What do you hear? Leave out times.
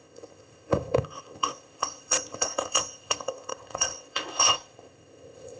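Metal spoon stirring tea in a glass Pyrex measuring cup.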